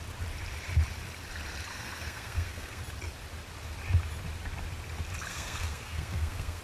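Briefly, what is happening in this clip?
Wind buffeting the microphone in gusts, a constant low rumble with sharp spikes, over choppy water splashing against a kayak's hull, with a few brief hissy splashes.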